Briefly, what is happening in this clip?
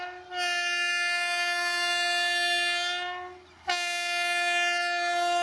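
Indian Railways electric locomotive's air horn sounding in two long, steady blasts.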